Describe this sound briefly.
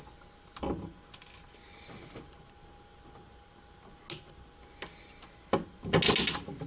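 Scattered clicks and light rattling of plastic Molex-style connector housings and their wires being handled.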